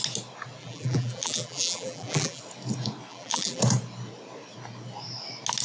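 Clicks of a computer keyboard and mouse, sparse and irregular, several coming in quick pairs.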